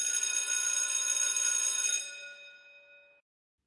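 A bell ringing: it starts suddenly, rings steadily for about two seconds, then dies away over the next second or so.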